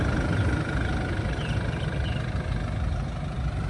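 Isuzu D-Max pickup's engine idling: a steady low rumble.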